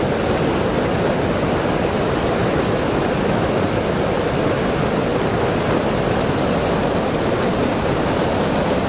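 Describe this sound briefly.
X-UAV Mini Talon RC plane's electric motor and pusher propeller heard from its onboard camera in flight: a steady, loud rushing drone, mixed with air rushing past, with a thin high whine held throughout.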